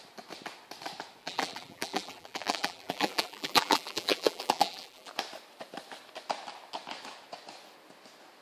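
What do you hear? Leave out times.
Hoofbeats of a feathered piebald cob moving fast on a packed dirt track.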